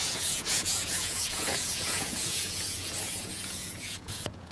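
Carbon fishing pole being shipped back, its sections sliding through the angler's hands with a steady rough rubbing hiss that dies away a little after four seconds in, followed by one short click.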